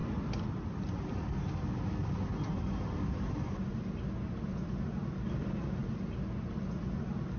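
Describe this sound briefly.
Noodle stall kitchen ambience: a steady low hum and rumble with faint voices, and a few sharp clinks of ladle and bowls as noodles are dished up.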